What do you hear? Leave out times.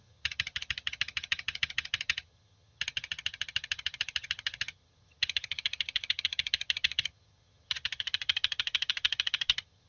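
Typing on a stock Monsgeek M1 mechanical keyboard with Gazzew U4T tactile switches.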